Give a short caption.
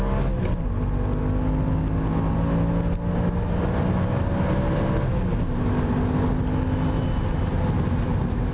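Audi RS4 B7's 4.2-litre FSI V8 idling, its revs raised and held briefly.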